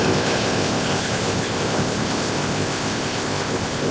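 Water gushing from a fire hydrant broken off by a car, a steady rushing noise that does not change.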